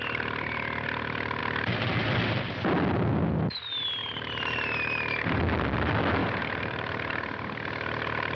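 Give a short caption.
A motor launch's engine drones steadily at full speed while artillery shells whistle down and burst around it. There are several explosions, with a falling whistle before some of them.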